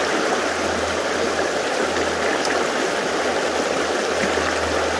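Shallow river flowing over a cobble bed: a steady, even sound of running water.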